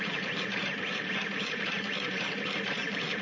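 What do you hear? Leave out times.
Rostock delta 3D printer's stepper motors whirring and buzzing as the effector makes fast, quick-changing moves printing infill.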